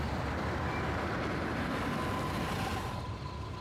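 A car pulling up and slowing to a stop, with steady engine and tyre noise that falls away about three seconds in.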